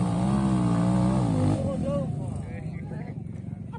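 Trail motorcycle engine revving hard under load on a steep dirt climb, its pitch rising and falling, then dropping away about two seconds in. Short shouts from onlookers follow.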